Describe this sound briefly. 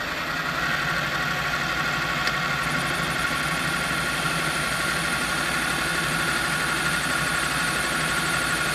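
Metal lathe running as a cutting tool turns the face of a hexagonal steel part, a steady machine sound with a held whine from the cut.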